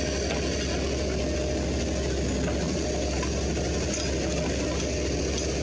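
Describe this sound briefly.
Diesel dump truck engines running steadily as loaded trucks drive slowly along a dirt haul road.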